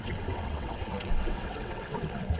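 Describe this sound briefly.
Scuba diver breathing through a regulator underwater.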